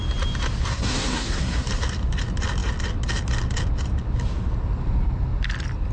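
Small metal hardware clicking and clinking as the threaded studs and nuts on an LED light strip are handled, with a brief scrape about a second in and a sharper clack near the end, over a low steady rumble.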